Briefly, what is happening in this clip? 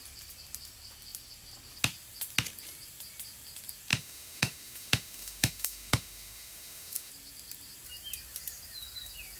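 Sharp knocks of wood being struck: two.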